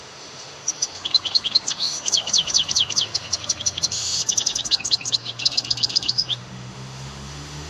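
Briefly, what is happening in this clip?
European goldfinch singing.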